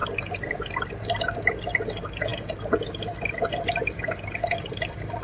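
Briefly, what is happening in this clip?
Aquarium water trickling and bubbling: a steady dense patter of small drips and pops.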